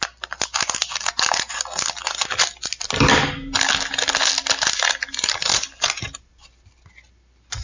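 A trading-card booster pack's foil wrapper crinkling and crackling as it is snipped open with scissors and pulled apart to get the cards out. The rustling stops shortly before the end, with one brief rustle after.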